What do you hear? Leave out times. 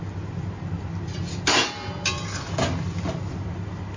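A metal spatula stirring fish curry in a metal kadai, scraping and clinking against the pan.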